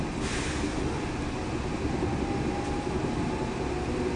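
Yurikamome 7300-series rubber-tyred automated guideway train running, heard from inside the car: a steady rumble with a motor whine that rises slightly in pitch near the end. A short hiss comes about half a second in.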